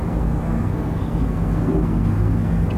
Lai, Pärnu, Pärnu maakond, Eesti - Inside the pipe of the concrete block
Inside the pipe of the concrete block. On the bank of the Pärnu river. Some children play nearby. Weather was quite stormy. Mic was placed in the pipe. Recorder: Zoom H6, MSH-6 mic capsule
11 October 2019